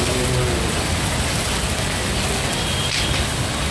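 Wood cremation pyre burning in the open, a steady crackling and hissing of the logs with one sharp pop about three seconds in.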